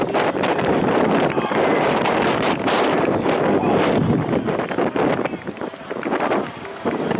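Wind buffeting the microphone in uneven gusts, with indistinct voices under it.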